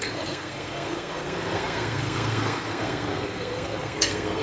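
A metal spoon clinks sharply against a ceramic ramekin and plate twice, once just after the start and again about three and a half seconds in, over a steady background hum. A steady humming tone comes in near the end.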